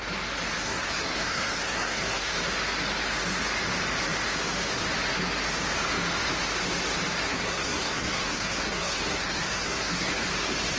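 Class 01 express steam locomotives hissing steadily: a loud, even rush of escaping steam, with a faint low pulsing underneath.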